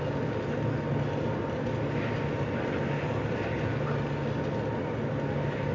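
Steady drone of an Austal fast ferry's engines and KaMeWa waterjets at high speed, heard inside the passenger cabin: a constant low hum with a thin steady whine above it.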